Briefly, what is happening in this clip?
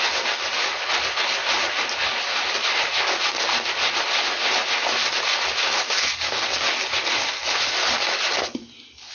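Merkur 34C double-edge safety razor with a Voskhod blade cutting through two days' stubble on a lathered cheek: a dense, crackling scrape of repeated short strokes.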